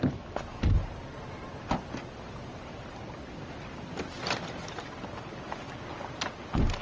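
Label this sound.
car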